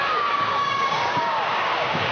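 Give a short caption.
Live basketball game in a large gym: a basketball dribbling on the hardwood floor, sneakers squeaking, and voices of players and spectators calling out.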